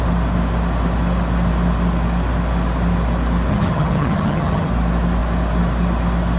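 Steady low hum of room background noise with a constant low tone, unchanging throughout, and a faint click about four seconds in.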